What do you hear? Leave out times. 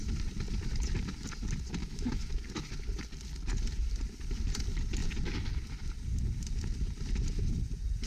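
Trek Slash 8 full-suspension mountain bike ridden fast down a rooty trail: steady wind rumble on the microphone, with tyres crunching and the bike rattling over roots and stones in many sharp clicks and knocks.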